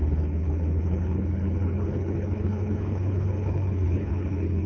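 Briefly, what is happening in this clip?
Triumph Tiger Explorer XRx motorcycle's three-cylinder engine running as it rides at low speed, its pitch rising and falling with the throttle.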